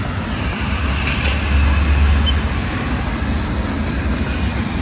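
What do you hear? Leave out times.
Outdoor city ambience.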